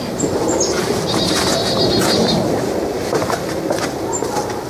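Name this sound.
log splitter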